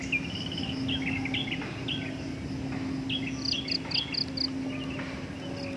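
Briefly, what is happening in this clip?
Several birds chirping and whistling.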